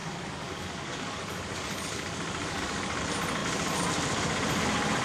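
Small three-wheeler engine running close by, a steady hum that grows a little louder toward the end.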